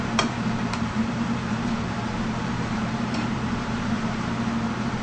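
A steady low hum, with a few light clinks of a glass baking dish going onto the oven rack, two close together about half a second and a second in and a fainter one later.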